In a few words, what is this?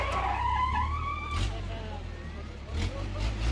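screaming riders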